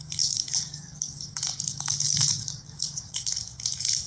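Small, irregular clicks and rattles of a smartwatch's plastic magnetic charger being handled and turned over in the fingers.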